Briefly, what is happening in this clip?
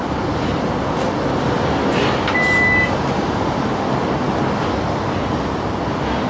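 Steady low rumble of a motor vehicle's engine.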